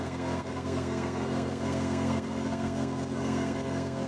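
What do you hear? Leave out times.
A loud burst of shouting over a side-by-side UTV driving past.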